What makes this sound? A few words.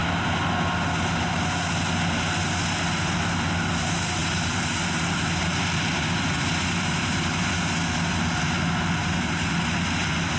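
combine harvester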